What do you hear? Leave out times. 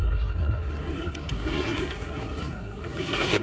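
3D-printed 1/8-scale RC car driving on grass and stone paving.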